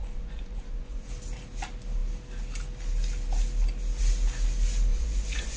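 A few small clicks of handling, then a slurping sip of hot ginger tea from a glass mug lasting about two seconds, in the second half.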